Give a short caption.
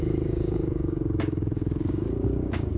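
Dirt bike engine running close to the microphone at a fairly steady speed, its pitch rising and falling a little.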